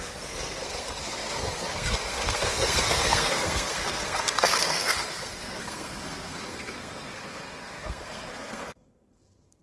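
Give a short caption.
Sea water washing and surging over a rocky reef flat, in slow swells, with wind buffeting the microphone.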